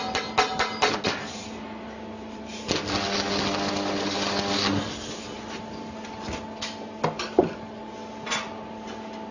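Electric arc welding: the arc crackles in quick snaps for the first second or so, then buzzes steadily for about two seconds and stops. After that come only a few scattered clicks and taps over a steady low hum.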